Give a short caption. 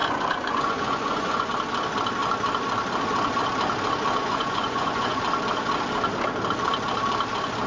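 Underfloor diesel engine of a stationary diesel railcar idling, growing steadily louder as it is approached.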